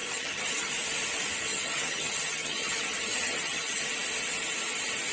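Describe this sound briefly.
Metal lathe cutting a large copper-alloy ring: a steady whine from the machine over the hiss of the cut and chips showering off.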